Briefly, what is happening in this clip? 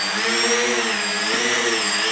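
Tricopter's three motors and propellers buzzing in flight.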